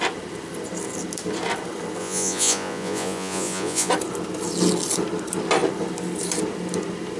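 Fingernail scratching and picking at a paper barcode price sticker on the Macintosh LC's plastic case, peeling it off in a series of short, irregular scrapes over a steady low hum.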